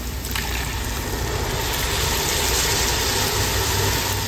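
Ladled fish stock sizzling and hissing as it hits the hot bottom of a pot of potatoes cooked in roux, after a knock about half a second in.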